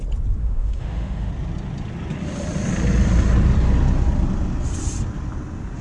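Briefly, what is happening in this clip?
Aerosol can of penetrating oil (a WD-40-type spray) hissing as it is sprayed onto a rusted spare-wheel carrier bracket.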